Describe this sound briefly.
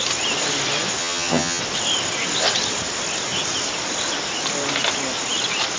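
Steady outdoor insect chorus, with a few faint high chirps and a couple of sharp knocks.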